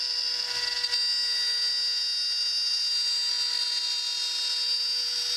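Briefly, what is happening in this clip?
CNC router spindle running with a steady high whine while its cutter mills hardwood, the rush of the cut swelling now and then as the tool moves through the part.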